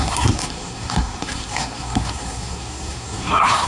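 A steel flat pry bar working under asphalt shingles: a few sharp metal knocks and scrapes against the shingles as it is forced beneath them. The shingles' tar sealant line is holding them down against the prying.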